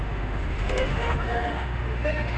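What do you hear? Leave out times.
Bus engine running with a steady low drone heard inside the passenger cabin, with light rattling, while passengers talk in the background.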